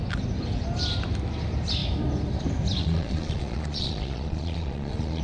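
Outdoor background noise with a steady low rumble and a short high-pitched chirp that repeats about once a second.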